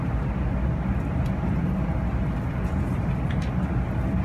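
Inside the cabin of a Kyushu Shinkansen train pulling out of the station: a steady low rumble of running noise with a faint steady tone above it.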